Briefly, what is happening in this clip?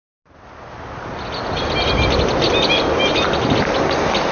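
Two-barred crossbills calling: runs of short, high, repeated call notes in bursts with brief gaps.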